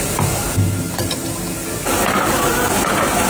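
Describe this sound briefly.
Heavy metal mould plates knocking and scraping as a tennis-ball mould is closed and slid into a press stack, with about half a dozen sharp knocks.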